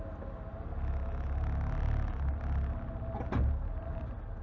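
Can-Am Defender HD10 side-by-side's V-twin engine running at low speed as it crawls over rough trail, swelling and easing with the throttle. There is one sharp knock about three and a half seconds in.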